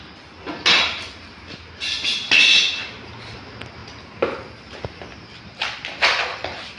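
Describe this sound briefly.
Wooden boards and a small wooden box being handled, knocked and set down on a concrete floor: a dozen or so irregular knocks and clatters, some with a brief ringing tail.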